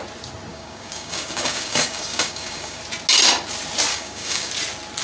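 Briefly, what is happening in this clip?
Metal utensils clinking and knocking against a cooking pot.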